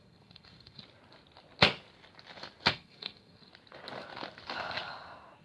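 Disposable gloves crinkling and rubbing as sticky borax slime is pulled off the fingers, with two sharp clicks about a second apart, about two and three seconds in, and a longer rustle near the end.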